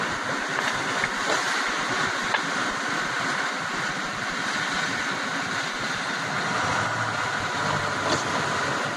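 Steady road noise inside a moving car's cabin: tyres running on a snow- and slush-covered road, with the engine running under it. A few faint clicks, the clearest about two seconds in.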